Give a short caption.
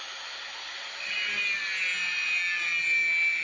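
Electric angle grinder running.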